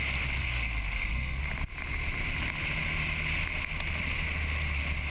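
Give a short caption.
Motorcycle engine running under way, its revs rising and falling with the bends and gear changes, with steady wind noise on the microphone.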